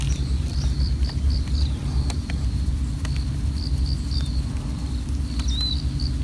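Outdoor ambience: a steady low rumble with short high chirps repeating every half second or so, and a few faint light clicks.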